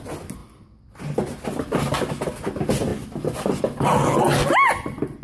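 Small dog tussling with a plush toy: scuffling and dog play noises, with a brief lull about a second in. A louder stretch near the end closes with a short high-pitched squeal that rises and falls.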